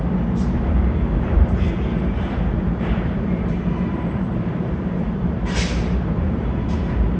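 Steady low rumble in an underground subway station as a New York City L train sits far down the tunnel, with a short burst of hiss about five and a half seconds in and a few faint clicks.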